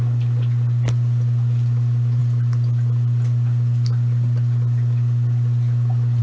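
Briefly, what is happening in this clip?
Maytag washing machine in its rinse cycle.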